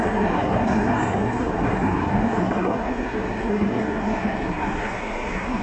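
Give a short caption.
Inside the car of an Alstom Metropolis C751C metro train running through a tunnel: a steady rumble of wheels on rail, with a faint humming whine that shifts in pitch.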